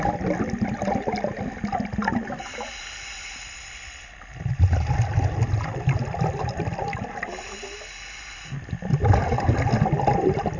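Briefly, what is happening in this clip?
A diver breathing underwater through a regulator.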